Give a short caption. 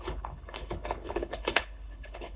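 Clear plastic binder pocket pages and card sleeves rustling and crinkling as photocards are handled and slid into pockets.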